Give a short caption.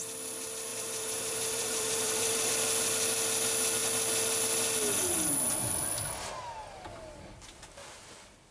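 Mini metal lathe's motor starting and winding up to a steady whine, with the chuck turning at about 800 rpm. A tool cutting the spinning brass workpiece gives three spells of shrill scraping.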